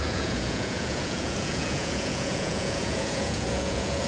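Steady city road traffic noise with a low engine rumble from passing buses and cars.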